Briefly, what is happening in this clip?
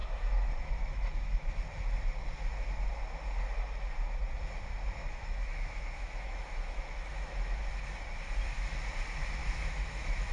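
Wind rushing and buffeting over a helmet-mounted action camera's microphone at downhill skateboarding speed, with a low rumble of wheels rolling on asphalt.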